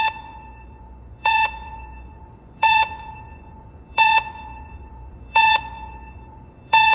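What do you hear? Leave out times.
Hospital bedside patient monitor sounding its pulse beep.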